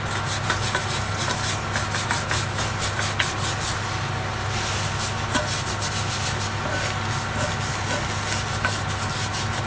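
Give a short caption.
A polish brush rubbing and scrubbing boot polish over the rough stone surface of a large ammonite fossil, with a steady low hum underneath and a few small clicks.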